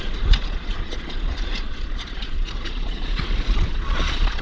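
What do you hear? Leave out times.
Water splashing and sloshing against a stand-up paddleboard as it moves through the sea, over a steady low rumble of wind on the microphone, with scattered short splashes.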